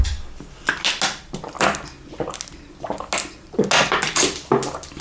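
Thin plastic water bottle crackling and crinkling in the hand as a person drinks from it, in a string of irregular sharp crackles.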